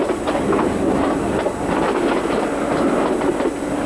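Passenger train running at speed, its wheels clicking rapidly and irregularly over rail joints and points above a steady rumble, heard from an open carriage window.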